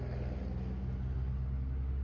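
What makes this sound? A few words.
vehicle engine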